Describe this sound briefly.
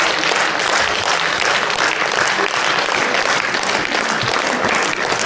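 Audience applauding in a hall.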